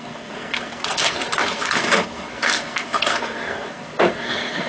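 Light clicks and crinkling of fingers working open a small advent calendar packet and handling the little piece inside, with a sharper tap about four seconds in.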